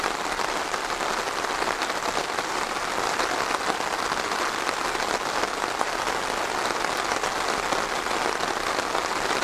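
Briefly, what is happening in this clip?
Steady rain falling: an even, dense patter of many small drops.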